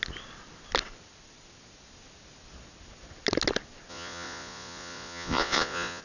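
Footsteps on rocky ground: boots scuffing and clacking on loose stone slabs in a few sharp knocks, one about half a second in, a quick cluster a little past halfway, and two close together near the end.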